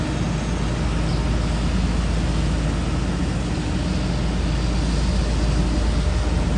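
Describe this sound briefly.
Diesel engine of a pneumatic-tyred road roller running steadily while it compacts fresh asphalt.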